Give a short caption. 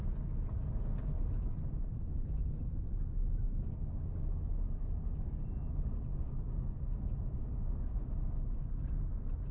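Steady low rumble of engine and tyres on a dirt road, heard from inside a moving vehicle's cab, with faint scattered rattles and clicks.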